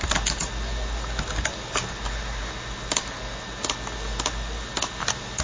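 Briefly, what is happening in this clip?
Typing on a computer keyboard: faint, sharp key clicks coming irregularly, a few at a time with pauses between.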